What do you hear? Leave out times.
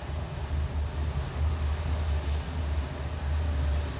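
Passenger train running along the line, heard from on board: a steady low rumble with rushing wind noise over it.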